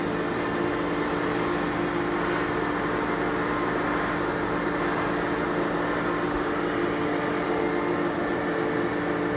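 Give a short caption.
Hermle B300 CNC machining centre milling a metal block under flood coolant, its spindle and cutter running steadily with a hum of several steady tones over a noisy wash of cutting and coolant spray.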